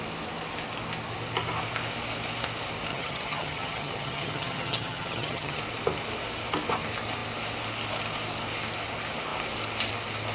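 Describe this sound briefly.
Sliced onions sizzling in hot oil in a non-stick frying pan as they are stirred with a wooden spatula, with scattered light scrapes and taps of the spatula against the pan. The onions are at the softening stage, just starting to turn light brown.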